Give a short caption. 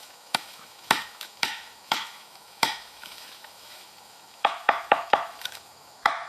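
Chopping blows into wood: quick runs of five or six strikes, with single, more widely spaced strikes between them.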